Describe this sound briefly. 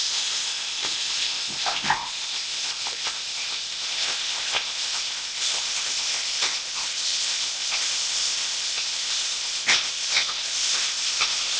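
Sliced pork belly sizzling steadily on a hot iron teppan griddle. Metal spatulas clack and scrape on the plate now and then as the pork is turned and pushed together.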